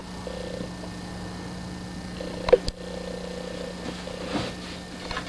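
Domestic cat purring, faint and on-and-off, with a sharp tap about two and a half seconds in.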